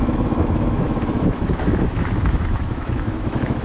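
Motorbike engine running while being ridden, with wind buffeting the microphone.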